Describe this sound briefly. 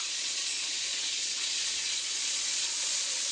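Ginger-garlic paste sizzling in hot oil in a wok while a steel ladle stirs it: a loud, steady hiss.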